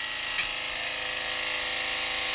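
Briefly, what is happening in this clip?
Log splitter's 6.5 hp Briggs & Stratton single-cylinder petrol engine running steadily, driving the hydraulic pump.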